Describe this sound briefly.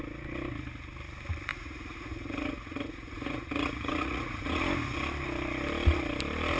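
Kawasaki KFX 400 quad's single-cylinder four-stroke engine revving up and down as it is ridden over a rough dirt track, with clatter and sharp knocks from the machine over bumps.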